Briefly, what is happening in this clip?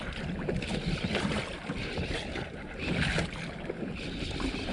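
Sea water lapping and slapping against the hull of a small outrigger boat, with wind on the microphone.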